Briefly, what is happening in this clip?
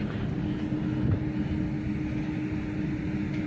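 Taiwan Railways EMU3000 electric train standing at the platform, its onboard equipment giving a steady hum with one held low note.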